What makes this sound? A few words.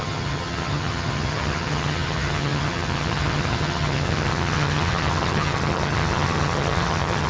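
creek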